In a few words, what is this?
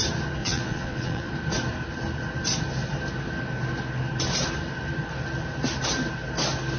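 twigs snapping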